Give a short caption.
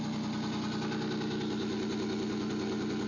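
A 1993 Pontiac Firebird's 3.4-litre V6 idling steadily through a Flowmaster exhaust shortly after a cold start, heard close to the tailpipe.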